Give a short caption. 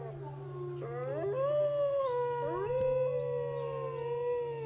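A pack of wolves howling in chorus: several long howls overlapping, each gliding slowly up and down in pitch, over a steady low hum.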